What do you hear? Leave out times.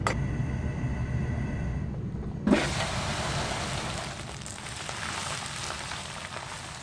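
Beef sizzling on a hot cast-iron grill plate.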